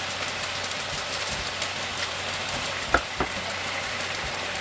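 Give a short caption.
Food sizzling in hot oil in a pan.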